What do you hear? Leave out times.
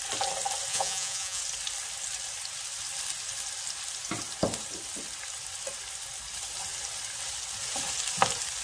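Sliced red onion sizzling in hot oil in a pan.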